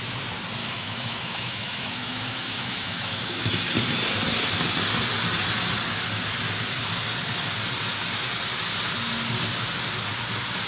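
Märklin H0 model trains, BR50 steam locomotives with coaches, running on stamped-metal Märklin M-track: a steady rushing rattle of metal wheels on the tinplate rails. It grows louder about three and a half seconds in, with a couple of clicks, then eases a little.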